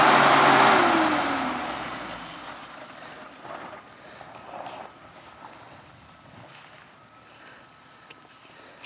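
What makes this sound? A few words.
SUV engine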